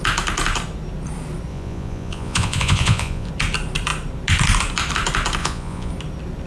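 Computer keyboard typing faintly, in three short bursts of keystrokes separated by pauses.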